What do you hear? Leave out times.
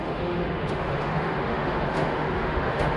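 Outdoor city street ambience.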